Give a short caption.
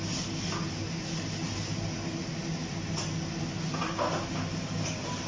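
A steady low machine hum and rumble, even in level throughout, with a few faint brief clinks.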